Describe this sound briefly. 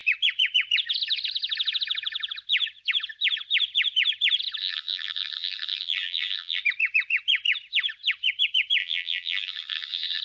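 Songbird singing in fast, unbroken trills of short high chirps.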